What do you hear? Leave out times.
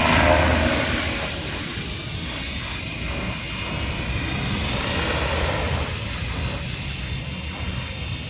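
Home-built electric radio-controlled coaxial helicopter with 1.1 m counter-rotating rotors in flight.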